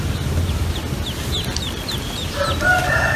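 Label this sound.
rooster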